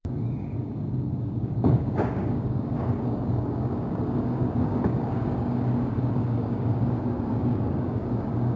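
Steady low hum inside a stationary Alstom AS-2014 metro car standing at a platform, with two short knocks about two seconds in.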